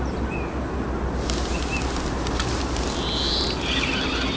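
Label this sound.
bird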